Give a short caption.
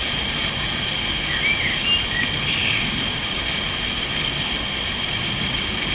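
Garden ambience: a steady hiss of background noise.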